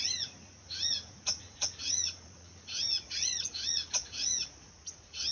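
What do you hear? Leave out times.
Small birds chirping.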